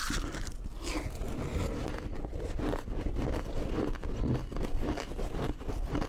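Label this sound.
ice chewing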